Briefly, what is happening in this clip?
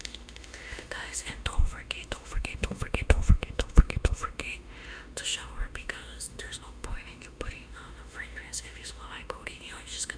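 A person whispering continuously.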